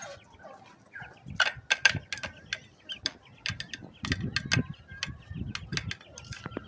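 Chickens pecking chopped egg off a ceramic plate on a concrete floor: quick, irregular clicks of beaks striking the plate, coming thicker from about one and a half seconds in. Faint short chirps sound between them.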